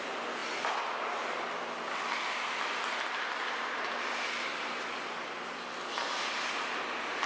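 Steady rushing hum of an indoor ice hockey arena during play, with a short sharp knock about seven seconds in.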